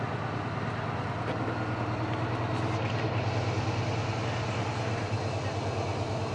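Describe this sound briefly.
Scania R500's V8 diesel engine running steadily under way, heard from inside the truck's cab, with road and tyre noise over a low, even hum.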